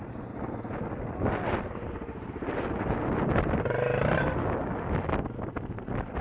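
Trail motorbike engine running at low speed on a rough track, with wind buffeting the helmet-mounted microphone and many sharp knocks and rattles from the bike over the bumpy ground.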